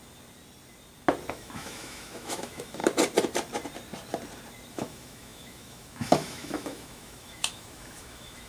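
Plastic food containers and lids being handled and set down on a wooden workbench: a run of light clicks and taps, a louder knock about five and a half seconds in, then a single sharp click.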